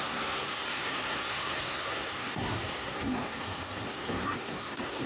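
Hot water poured into a metal kadai of cooking chicken curry, hissing and bubbling as it meets the hot pan and slowly easing off. A metal spatula stirs and knocks against the pan a few times.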